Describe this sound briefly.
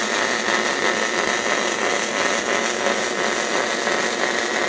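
MIG welding arc on steel plate: a steady crackling hiss as the wire feeds and the bead is laid along a seam.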